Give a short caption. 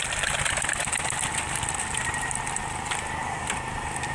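A small engine running steadily, a constant hum with a faint steady whine above it, overlaid by scattered sharp clicks and knocks.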